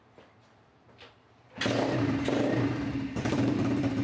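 Apollo RFZ 125cc pit bike's four-stroke single-cylinder engine kick-started from cold with the choke on. After a couple of light clicks it catches about two seconds in and runs steadily and loudly.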